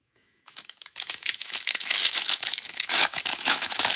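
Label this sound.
card pack wrapper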